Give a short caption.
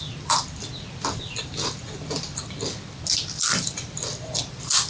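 Close-up crunching and chewing of crisp fried papad.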